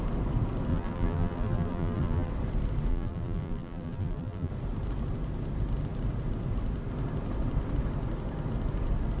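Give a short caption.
Steady rumble of a moving car's tyres and engine, heard from inside the cabin.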